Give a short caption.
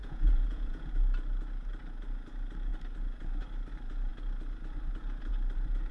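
KTM 300 EXC's two-stroke single-cylinder engine running at fairly steady, low revs while the bike rides a dirt trail, with a deep rumble underneath and a few louder knocks from the bumps.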